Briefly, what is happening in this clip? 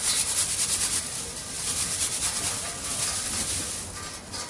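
Dry cavolo fiolaro seed pods and stalks crackling and rustling as they are crushed and rubbed between the hands, with the loose seeds rattling onto a plastic tray.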